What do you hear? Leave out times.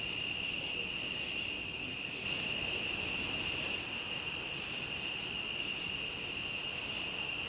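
A chorus of night insects, crickets among them, trilling without a break in two steady high-pitched layers, one above the other.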